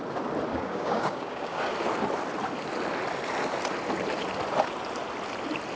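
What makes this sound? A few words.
ocean waves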